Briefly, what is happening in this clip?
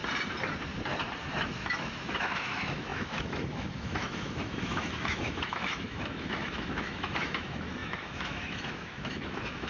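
Steam locomotive W934 working a passenger train past at low speed.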